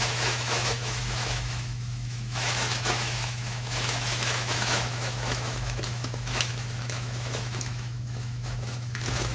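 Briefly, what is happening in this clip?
Clear plastic bag of perlite crinkling and rustling in uneven stretches as it is handled and opened. A steady low hum runs underneath.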